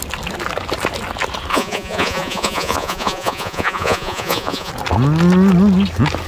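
Hooves of several horses walking on a dirt road, irregular clopping steps throughout. A voice calls out briefly about five seconds in.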